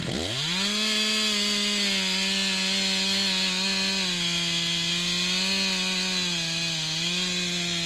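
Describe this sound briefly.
Two-stroke chainsaw running at full throttle while cutting wood, its pitch sagging as the chain bites.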